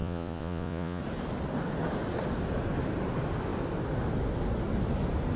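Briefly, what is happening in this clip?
Ocean surf breaking and washing over shoreline rocks, a steady rush, with wind buffeting the microphone.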